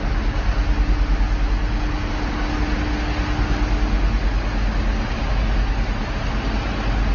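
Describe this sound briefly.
A ferry's engines run steadily while the water churns white at the stern, giving a deep rumble under a steady hum.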